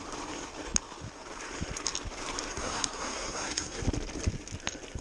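Mountain bike rolling over a loose gravel track: a steady crunch and rumble of tyres on stones, with scattered sharp clicks and rattles from the bike over the bumps.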